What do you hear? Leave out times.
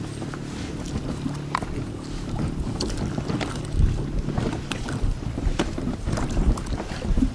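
Handling noises aboard a small fishing boat: scattered clicks and knocks of gear.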